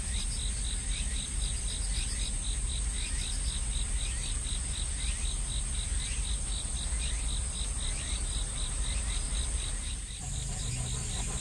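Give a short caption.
A chorus of insects with a steady high trill.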